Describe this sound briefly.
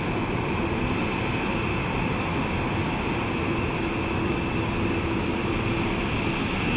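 Boeing 737-800's CFM56-7B turbofan engines at taxi power after landing: a steady high whine over a low rumble.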